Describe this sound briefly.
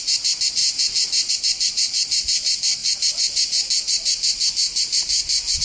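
Cicada buzzing: a loud, high-pitched drone that pulses rapidly and evenly.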